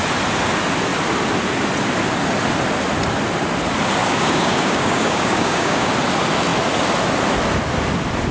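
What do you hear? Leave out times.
Ocean surf breaking and washing up a sandy beach.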